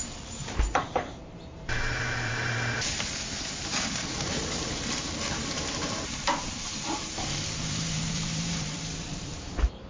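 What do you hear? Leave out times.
Flank steak pinwheels searing on hot charcoal grill grates.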